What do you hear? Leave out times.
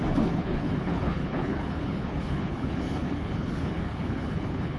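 Moscow Metro train running between stations, heard from inside the carriage: a steady low rumble of the running train.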